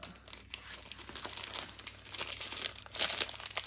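Foil chocolate wrapper crinkling as it is peeled and twisted open by hand, in irregular crackles that are loudest a little past the middle.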